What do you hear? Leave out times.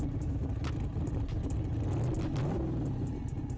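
Twin-turbo car engine held on the two-step launch-control limiter, the revs stepping up and holding, with sharp cracks from the limiter running throughout.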